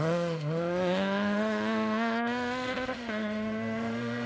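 Rally car's engine under hard acceleration as it pulls away out of a corner: the pitch dips twice in the first second, at the gear changes, then climbs slowly and steadily as the car draws away.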